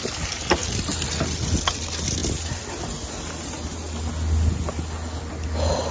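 Footsteps on a wooden dock and gangway, with a few sharp knocks, over a steady low rumble and hiss.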